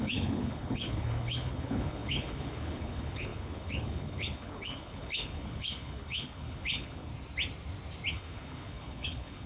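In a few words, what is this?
birds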